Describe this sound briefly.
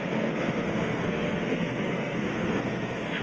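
Steady rush of airflow and engine noise on the flight deck of a Boeing 767 on final approach, holding an even level with no distinct events.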